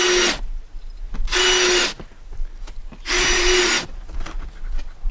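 Cordless drill driving screws into a plastic feeder in four short bursts of about half a second each, each burst a steady motor whine.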